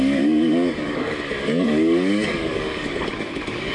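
KTM 300 XC-W two-stroke single-cylinder dirt bike engine revving under throttle: held high for about a second, backing off, then revving up again about halfway through before easing off.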